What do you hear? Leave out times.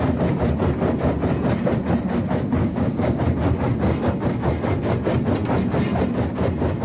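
RM J110 mobile jaw crusher running under load, with rock feeding over its vibrating feeder into the jaw and being crushed. It makes a loud, steady clatter with a fast, even rattle running through it.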